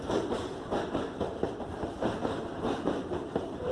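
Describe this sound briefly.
Wagons of a loaded grain freight train rolling past close by: steady clatter and rumble of the wheels over the rails.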